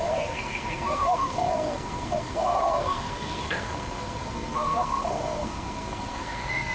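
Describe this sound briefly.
Spotted dove cooing.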